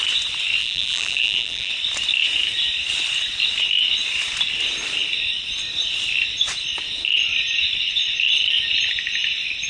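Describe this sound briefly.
Nighttime chorus of crickets and other insects, a dense pulsing trill with a few faint clicks.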